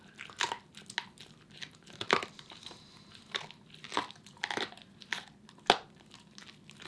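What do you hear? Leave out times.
A corgi gnawing and crunching on a raw bone with its teeth.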